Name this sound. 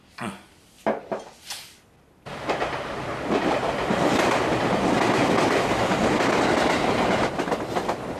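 train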